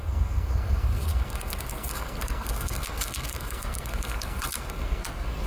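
Clear tape being pulled and torn off a roll in a run of short, irregular crackling clicks, over a steady low outdoor rumble.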